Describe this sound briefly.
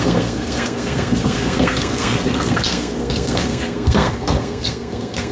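Spoon stirring elbow macaroni through a thick cheese sauce in a mixing bowl.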